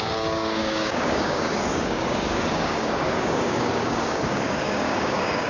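Tanks on the move: loud, steady engine and track noise, with a faint high whine that glides down in pitch.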